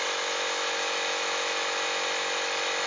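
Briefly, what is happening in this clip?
Campbell Hausfeld FP2028 1-gallon 120 V air compressor running steadily, its pump filling the tank as the tank pressure climbs from about 80 to about 100 psi.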